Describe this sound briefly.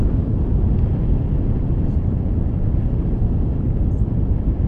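Steady rumble of wind buffeting the microphone of a selfie-stick action camera during a tandem paraglider flight.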